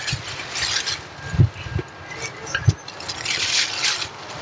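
A cloth rubbing and wiping over a motorcycle's engine and frame parts, a scuffing rustle in short strokes, with several dull knocks at irregular intervals.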